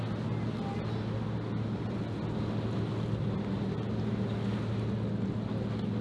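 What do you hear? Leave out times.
A boat motor running with a steady low hum, over the rush of water and wind on the microphone.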